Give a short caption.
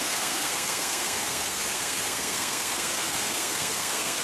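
Waterfall: white water pouring over rock ledges, a steady rushing hiss.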